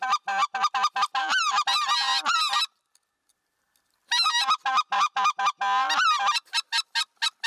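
Mouth-blown goose calls imitating greater white-fronted geese, worked in rapid runs of short yelps and clucks to draw a passing flock. One run goes on for about three seconds, there is a pause of about a second and a half, then a second run follows.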